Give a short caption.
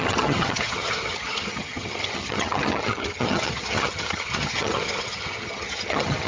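Mountain bike descending a rocky trail covered in dry leaves: tyres crunching over leaves and stones, with irregular knocks and clatter as the wheels hit rocks.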